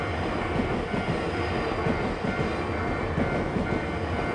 Deyu Rd., Zhongli Dist. - railway level road
In the railway level road, Traffic sound, Train traveling through
Zoom H2n MS+XY
Taoyuan City, Taiwan, 7 February 2017, ~16:00